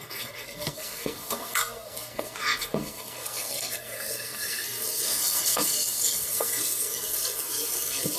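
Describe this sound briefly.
Power drill driving a flexible-shaft drain cleaner into a clogged sink drain, running in bursts.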